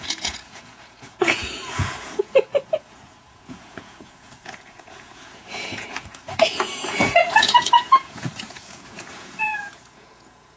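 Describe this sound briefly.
Cat meowing from a laptop's speaker: several short meows spread through, mixed with bursts of rustling noise.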